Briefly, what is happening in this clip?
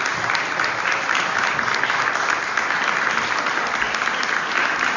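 Audience applauding, a steady, dense clatter of many hands clapping with no let-up.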